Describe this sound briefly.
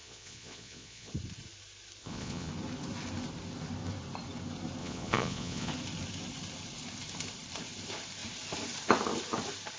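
Chopped ginger, garlic, spring onion and chili sizzling in oil in a small non-stick frying pan, stirred with a wooden spatula that knocks and scrapes against the pan now and then.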